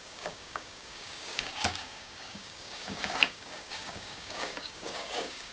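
Wooden puzzle pieces tapping and clicking against a wooden peg-puzzle board: a scattering of faint, separate knocks as the pieces are handled and fitted.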